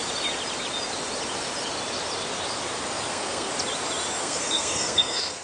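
Outdoor ambience: a steady hiss with scattered short bird chirps and a high, steady insect trill. The trill stops about four and a half seconds in, and the ambience fades out just before the end.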